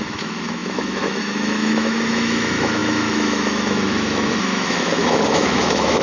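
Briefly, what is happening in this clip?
Mercedes-Benz G-Class crawling down a rocky track: tyres crunching and popping over loose stones with the engine running underneath.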